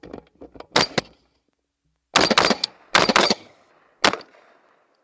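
Norinco CQ-A 5.56 mm AR-15-type carbine with a 10.5-inch barrel firing: two shots about a second in, then two quick strings of several shots, and a last single shot near the end.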